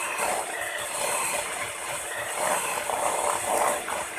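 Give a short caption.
Electric hand mixer running steadily, its beaters whipping raw egg whites in a stainless steel bowl until they turn foamy.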